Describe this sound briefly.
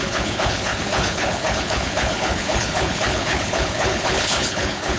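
Sawmill machinery running steadily: a continuous loud mechanical clatter with a fast, even low pulse underneath.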